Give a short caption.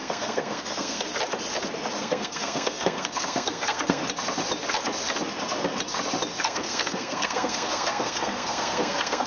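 Automated assembly machine with pneumatic actuators running: a steady mechanical clatter with air hiss and many small rapid clicks.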